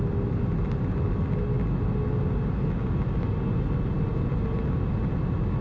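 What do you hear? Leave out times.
Airbus A319 cabin noise in flight: a steady, deep rush of airflow and engine noise heard from inside the cabin.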